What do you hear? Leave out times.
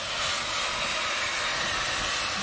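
Colliery steam locomotive giving off a loud, steady hiss of escaping steam, with faint low thuds underneath.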